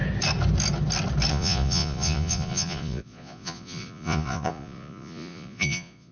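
Ratcheting wrench clicking rapidly and evenly, about six clicks a second for roughly three seconds, as the adjusting nut on a steering-clutch control spring is backed off. A few separate metal clinks follow.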